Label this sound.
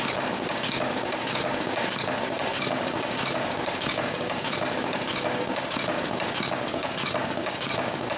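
machinery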